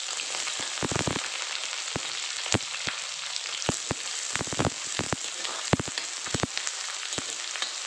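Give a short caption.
Hot oil sizzling and crackling in a kadai.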